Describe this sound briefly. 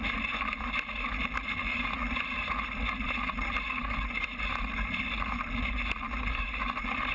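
Steady rushing noise of wind buffeting an action camera and tyres rumbling over a dirt trail while mountain biking.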